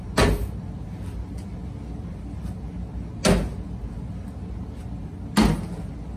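Cloth bean bags landing with a thud on wooden cornhole boards, three times about two or three seconds apart.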